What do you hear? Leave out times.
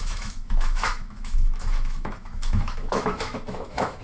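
Card box packaging and foil card packs crinkling and tearing as a hobby box of hockey cards is opened and unpacked by hand: a run of irregular rustles, crackles and rips.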